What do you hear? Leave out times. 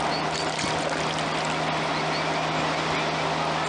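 Steady outdoor background noise with a constant low hum and a few faint clicks; no clear animal calls stand out.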